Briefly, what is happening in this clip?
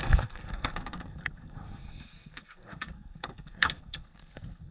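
A kayak on the water: uneven splashing and gurgling of water, with sharp knocks and scrapes from the paddle and kayak close to the camera.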